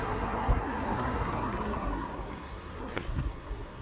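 Road traffic: a passing vehicle whose noise swells and fades over about two seconds, with a few sharp clicks near the end.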